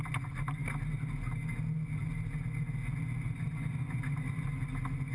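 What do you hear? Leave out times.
Rally car's 5.7-litre Hemi V8 running steadily under load across soft sand, heard from inside the cab, its pitch shifting only slightly.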